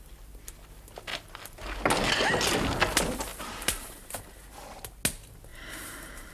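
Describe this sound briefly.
Footsteps and movement: scattered scuffs and knocks.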